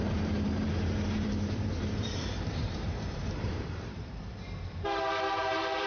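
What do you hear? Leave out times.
Diesel locomotive horn sounding the grade-crossing signal, a chord of several notes: two long blasts, a short one.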